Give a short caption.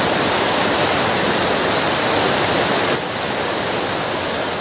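Heavy rain falling steadily.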